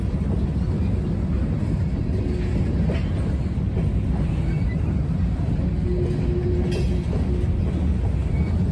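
Loaded freight train of covered hopper cars rolling past close by: a steady loud rumble of steel wheels on rail with clickety-clack from the rail joints, and a sharp click about six and a half seconds in.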